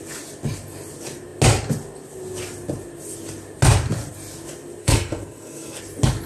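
Bread dough being kneaded by hand on a stone countertop: about six dull thuds of the dough against the counter, the loudest about one and a half and three and a half seconds in.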